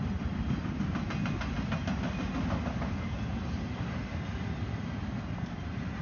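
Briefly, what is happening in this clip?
Intermodal freight cars carrying highway trailers rolling past: a steady rumble of steel wheels on rail.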